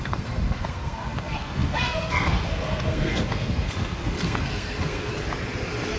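Outdoor crowd ambience: distant voices of people and children, with a short warbling call about two seconds in, over a steady low rumble of wind on the microphone.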